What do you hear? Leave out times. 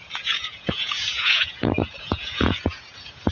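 Irregular clicks, knocks and soft rustling as a handheld phone is moved through cucumber vines, its body and microphone brushing against the leaves and stems.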